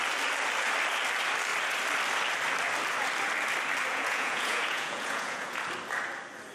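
Audience applauding, a dense steady clapping that dies away about five and a half seconds in.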